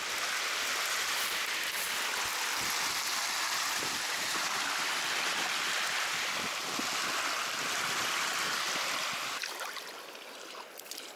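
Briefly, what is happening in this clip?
Small waves washing steadily onto a sandy shore.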